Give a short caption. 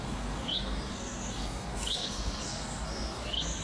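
Songbirds calling.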